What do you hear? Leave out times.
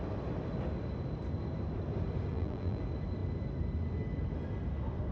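Metro train running, a loud steady rumble with a faint high whine held over it.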